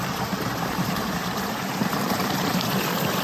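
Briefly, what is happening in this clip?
Small mountain brook splashing and trickling over boulders, with a little cascade pouring between the rocks.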